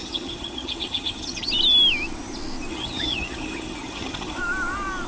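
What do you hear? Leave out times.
Wild birds calling.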